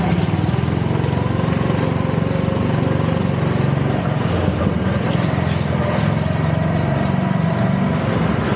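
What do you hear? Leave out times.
Rental go-kart driving at speed, heard from onboard. Its engine note runs throughout and rises and falls as the kart speeds up on the straights and slows for the corners.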